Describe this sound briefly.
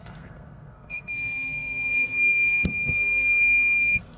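Fluke 233 multimeter's continuity beeper sounding a steady high tone that cuts in and out in uneven stretches as the glow plug feed wire is moved at its crimped ring terminal. The broken beeping marks a loose crimp making and losing contact, which the mechanic suspects is the cause of the intermittent glow plug fault.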